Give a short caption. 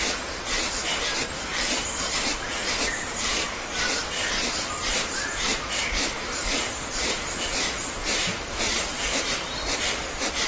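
Kapalabhati breathing.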